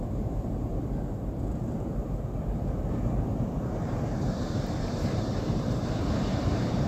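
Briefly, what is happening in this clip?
Low, rumbling, wind-like noise drone with no clear pitch in an ambient instrumental passage.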